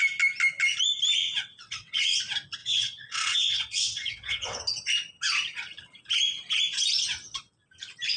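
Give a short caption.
Many birds of mixed species in one shared aviary calling at once: overlapping chirps, squawks and whistles with brief lulls.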